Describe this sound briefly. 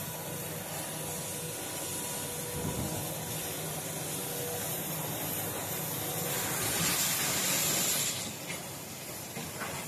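Concrete batching plant running with its JS1500 mixer over a concrete mixer truck: a steady mechanical hiss and rumble.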